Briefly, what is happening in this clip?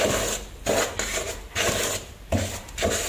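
Wooden spoon stirring a dry flour-and-cocoa mix around a mixing bowl.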